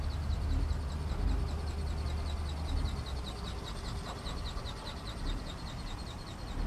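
A rapid, steady train of short high-pitched chirps over a low rumble, with a single falling chirp near the end.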